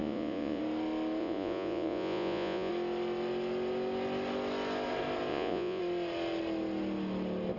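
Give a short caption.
Grand Stock race car's engine heard from inside the car.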